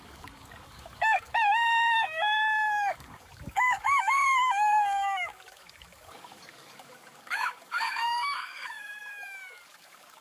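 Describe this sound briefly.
Several roosters crowing one after another.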